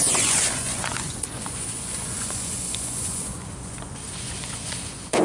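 Cialfir Trueno 4 Loki firecracker, a 0.7 g candy-wrapper banger: its lit fuse hisses and spits for about three and a half seconds, then after a short lull it goes off with one sharp, loud bang near the end.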